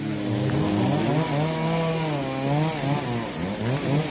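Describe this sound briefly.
Chainsaw engine running and revving up and down repeatedly while cutting a storm-felled tree.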